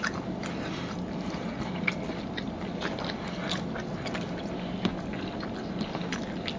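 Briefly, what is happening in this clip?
Close-up eating sounds: faint chewing and biting, with small crunches and mouth clicks from fried egg rolls and noodles.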